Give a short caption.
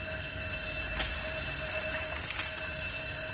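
Conventional electric fire alarm bell ringing steadily and without a break, heard from the corridor outside the room.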